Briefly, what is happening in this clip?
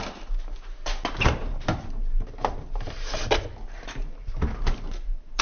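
Irregular run of knocks, thuds and clatters from kitchen fittings being handled: a refrigerator door and wooden drawers opened and shut, with utensils rattling.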